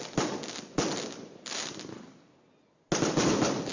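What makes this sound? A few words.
firework cake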